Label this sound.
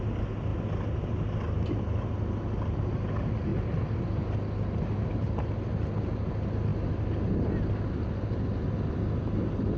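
wind noise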